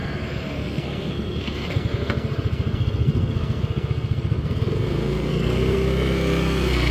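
Yamaha Mio i 125 scooter's single-cylinder 125 cc four-stroke engine running with a fast, even low pulse. About four and a half seconds in it picks up revs to a steadier, slightly louder note.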